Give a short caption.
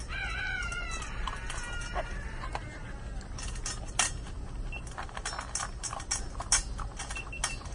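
A young Kumano-ji dog eating readily from a stainless steel bowl: a steady run of small crunches, clicks and clinks of kibble and metal.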